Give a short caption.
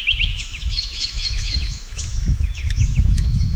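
Birds calling.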